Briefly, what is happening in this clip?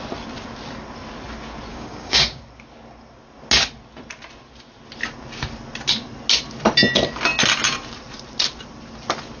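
Hand tools breaking apart a CRT monitor's copper-wound parts: three loud sharp snaps.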